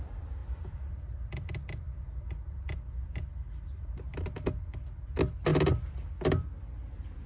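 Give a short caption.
Knocks and clatter of an Acura sedan's trunk floor cover and foam storage tray being lifted and moved.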